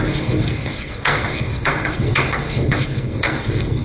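Chalk writing on a blackboard: faint scratching strokes with several sharp taps of the chalk against the board, the loudest a little over a second in.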